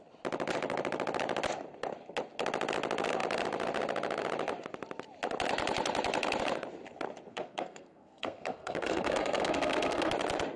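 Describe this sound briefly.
Automatic gunfire at close range: long, rapid bursts of a rifle or machine gun, fired in several strings with short pauses, with scattered single shots before and after.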